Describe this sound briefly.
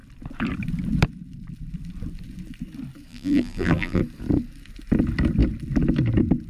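Water heard through an underwater camera.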